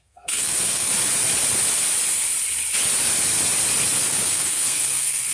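Angle grinder converted into a small chainsaw, switched on about half a second in and running at full speed in the air as a first test after assembly: a loud, steady rush with a high whine. It is switched off just before the end and cuts off suddenly.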